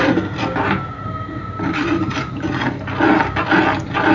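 Steel ladle scraping and rubbing against the inside of a clay pot in repeated, irregular strokes, mashing the leftover lentil lumps into the rasam.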